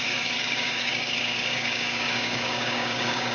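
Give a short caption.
Homemade wood lathe running with a steady motor hum while a gouge hollows a spinning green-wood bowl, a continuous hissing scrape of shavings peeling off that swells and eases as the cut goes deeper.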